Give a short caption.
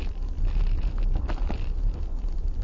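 Car driving, heard from a dashcam inside the cabin: a steady low rumble of engine and road noise.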